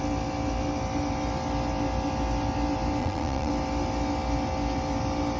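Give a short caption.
Steady machinery hum of a running AAON HVAC unit: a low rumble under a few unchanging droning tones.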